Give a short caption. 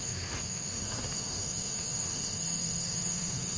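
Steady, high-pitched insect chorus, with scattered rustles and clicks of someone walking through cassava foliage.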